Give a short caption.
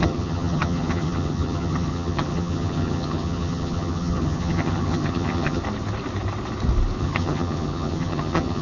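Steady rain pattering.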